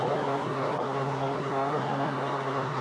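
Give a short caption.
Steady noise of a helicopter in flight, heard from inside the cabin.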